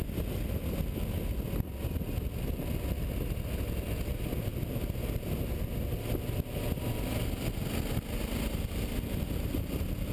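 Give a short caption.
Wind rushing over the microphone at road speed, over the steady running of a Yamaha Super Tenere's parallel-twin engine, whose pitch drifts gently up and down through the bends.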